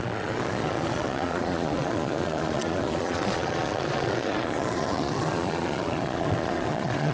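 Hot tub jets running: a steady rush of churning, bubbling water.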